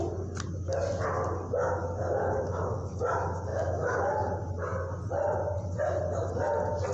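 A dog barking repeatedly, about two barks a second, starting about half a second in, over a steady low hum.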